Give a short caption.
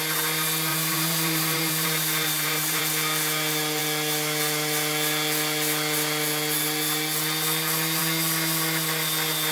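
Bosch random orbital sander running at a steady pitch, its pad sanding a wooden file handle.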